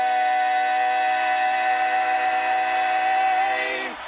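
Barbershop quartet of male voices holding one long, steady final chord a cappella, cut off together at the end.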